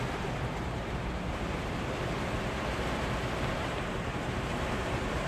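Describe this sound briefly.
Heavy rain pouring steadily on a semi-truck's cab and windshield, with a low rumble from the truck's engine underneath.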